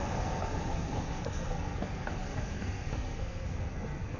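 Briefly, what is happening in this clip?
Steady outdoor background noise: a low rumble with hiss and a few faint clicks.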